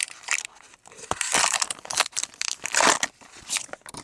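A Panini Prizm baseball card pack wrapper being torn open and crinkled, in a few short rustling bursts.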